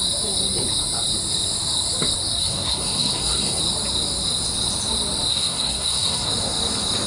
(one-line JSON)
{"title": "金龍山日出平台, 魚池鄉 - birds and Insect sounds", "date": "2016-05-18 06:12:00", "description": "birds and Insect sounds\nZoom H2n MS+XY", "latitude": "23.90", "longitude": "120.91", "altitude": "811", "timezone": "Asia/Taipei"}